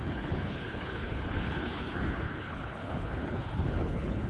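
F-35 Lightning II jet engines, Pratt & Whitney F135 turbofans, running as the jets taxi onto the runway: a steady rumble with a faint high whine over it.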